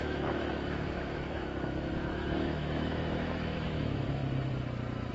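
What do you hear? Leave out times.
Honda CRF230F's single-cylinder four-stroke engine running under way on a dirt trail, its pitch rising and falling as the throttle is worked.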